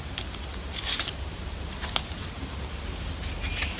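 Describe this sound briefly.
Cardboard photocard mailers and clear plastic photocard sleeves handled and opened by hand: scattered crinkles, scrapes and small clicks over a steady low hum.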